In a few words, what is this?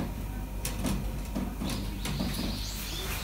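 bird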